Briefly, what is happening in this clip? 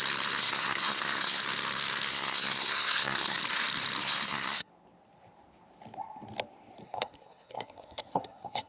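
Parkside Performance 20V cordless rotary hammer drill.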